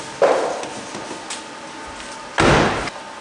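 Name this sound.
car door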